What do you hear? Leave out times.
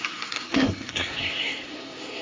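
Plywood boards handled on a plywood work table.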